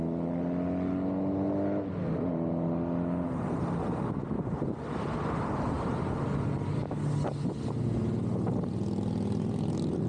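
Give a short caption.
A continuous stream of motorcycles riding past, one engine after another accelerating with its note rising, overlapping into unbroken engine noise.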